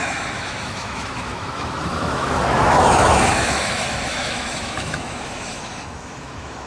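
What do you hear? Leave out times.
Cars passing on a road one after another, each a rising and falling rush of tyre and engine noise: four pass-bys.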